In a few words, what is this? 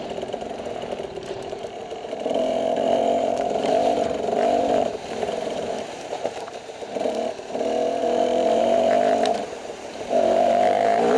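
dirt bike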